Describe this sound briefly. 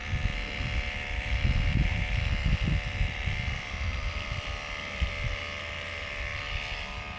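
Electric horse clippers running with a steady hum as they trim hair on the horse's poll for a bridle path.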